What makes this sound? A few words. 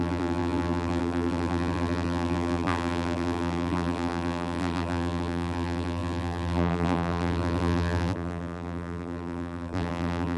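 engine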